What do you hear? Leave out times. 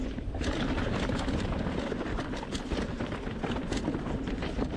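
Steady rushing noise of a mountain bike ride, with wind on the microphone over the rumble and rattle of tyres on a trail, dipping briefly a few times.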